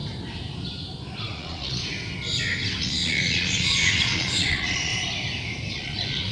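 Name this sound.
birds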